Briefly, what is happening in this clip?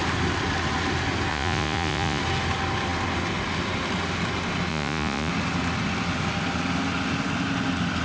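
Yanmar YH850 rice combine harvester running steadily while it cuts and threshes rice, its diesel engine and threshing machinery making a loud, even mechanical drone.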